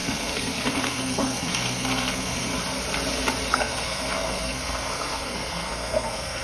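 Flushometer valve on a tankless toilet at the tail of its flush: a steady hiss of water refilling the bowl, slowly easing off.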